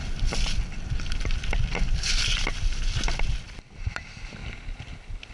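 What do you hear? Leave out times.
Mountain bike ridden over a muddy, rough dirt trail: tyres rolling through mud with a low rumble, and the bike rattling with many sharp clicks and knocks over the bumps.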